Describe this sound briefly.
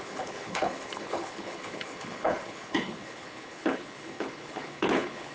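Flathead screwdriver turning the small screws of a light-switch cover plate, giving faint, irregular clicks and short scrapes as the blade works in the screw heads.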